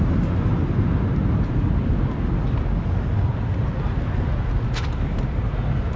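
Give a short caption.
Night-time city street ambience on a riverside walk.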